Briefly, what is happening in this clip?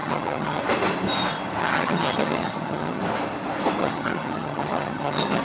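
KiHa 110 series diesel railcar running along the line, heard from inside at the front: wheels clacking over rail joints with a low engine drone and a brief squeal from the wheels.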